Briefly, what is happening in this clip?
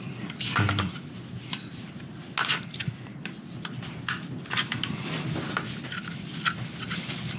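Hard plastic roof-rack foot parts clicking and knocking as they are handled and fitted together, in irregular sharp clicks over a steady low hum.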